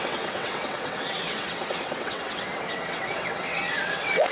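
Golf driver swung from the tee: a quick swish of the club, then the sharp crack of the clubhead striking the ball, near the end. Before it, a quiet open-air background with faint bird chirps.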